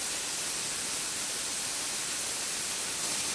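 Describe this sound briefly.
Nakanishi HTS-1500 air turbine spindle running at 150,000 rpm while micro-milling hardened steel with a tiny carbide ball end mill.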